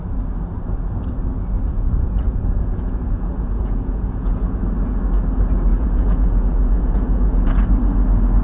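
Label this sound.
vehicle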